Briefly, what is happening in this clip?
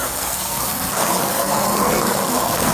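Garden hose trigger nozzle spraying water against a car's front bumper.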